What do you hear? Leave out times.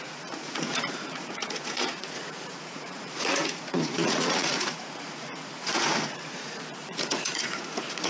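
Metal knocks, clanks and rattles from a steel desktop computer case being taken apart by hand, with parts pulled loose and set down on a workbench.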